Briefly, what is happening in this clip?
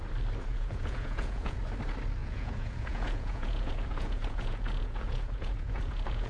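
Wind rumbling on the microphone over a constant clatter of knocks and rattles from a mountain bike riding fast over rough trail.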